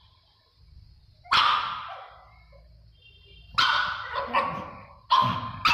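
Pug barking five times in short, sharp barks with an echo. It is calling to be carried down the stairs because it cannot manage going down them.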